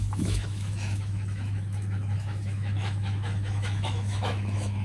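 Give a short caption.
A dog panting, over a steady low hum.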